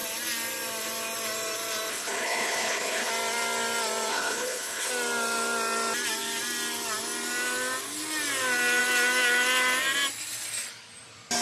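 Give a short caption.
Handheld electric stone cutter with a diamond blade cutting a granite slab: a steady motor whine over a hissing grind, its pitch dipping briefly several times as the blade bogs under load.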